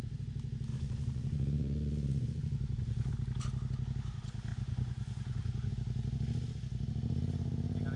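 Yamaha Ténéré 700's parallel-twin engine running at low revs on a rough dirt trail, with small rises in revs about one and a half seconds in and again near the end, where it grows louder.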